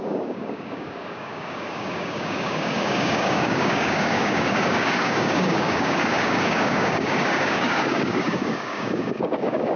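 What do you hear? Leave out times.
ICE high-speed train passing through the station at speed without stopping.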